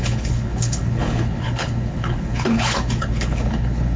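Trading cards and a clear rigid plastic top loader being handled: light scattered clicks and rustles of card and plastic, with one sharper plastic click about three-quarters of the way in. A steady low hum runs underneath.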